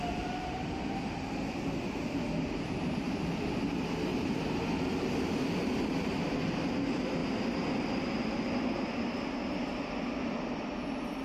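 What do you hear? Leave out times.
Kobe Municipal Subway 3000 series train pulling out of an underground station. The traction motor whine rises in pitch as it accelerates, and wheel and rail rumble swells as the cars pass.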